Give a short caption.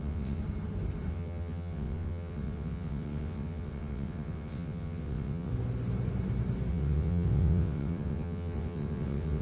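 City bus in motion heard from inside the passenger cabin: steady engine drone and road rumble.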